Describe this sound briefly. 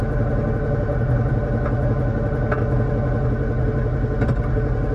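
Motorcycle engine running at a steady pitch.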